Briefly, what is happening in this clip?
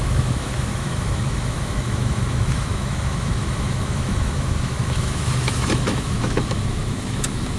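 Toyota car running, heard from inside the cabin: a steady low engine and road rumble.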